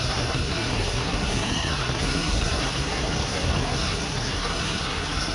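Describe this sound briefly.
Steady low rumble of a Kominato Railway diesel railcar running, heard from inside the passenger car.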